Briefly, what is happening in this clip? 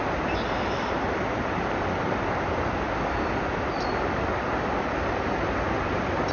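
River water rushing over rocks and shallow rapids, a steady even rush. A few faint, short high bird chirps come through now and then.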